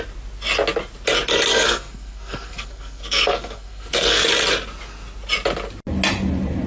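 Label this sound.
metronome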